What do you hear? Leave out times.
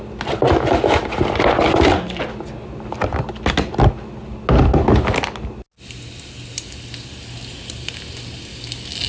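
A frozen dumpling box and its plastic bag being torn open and handled, in many irregular crackles and rustles.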